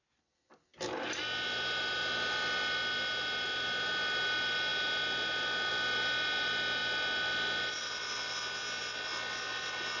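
Bench-top valve refacing grinder switched on about a second in, its motor and grinding stone coming straight up to a steady whine made of several fixed tones. A thin, very high tone joins about eight seconds in as a valve face is ground.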